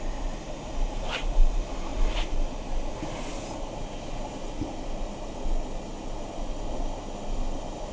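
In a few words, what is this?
room noise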